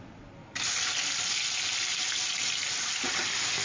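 Pieces of aar fish slid into hot oil in a kadai, starting a sudden, loud, steady sizzle about a second in: frying has begun.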